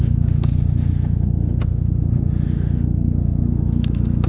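Mercury OptiMax two-stroke outboard motor idling steadily, with a few sharp clicks near the end.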